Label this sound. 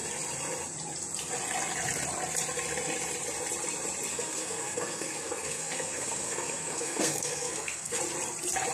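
running water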